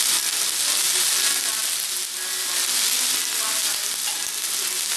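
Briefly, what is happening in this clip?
Thin slices of meat sizzling on a hot electric tabletop grill plate: a steady frying hiss dotted with small crackles and pops.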